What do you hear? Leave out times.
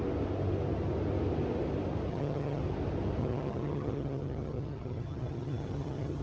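Steady mechanical hum and air noise of running production-line machinery.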